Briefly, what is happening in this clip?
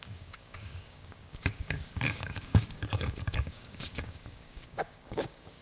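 Irregular knocks, clicks and low thumps close to a microphone.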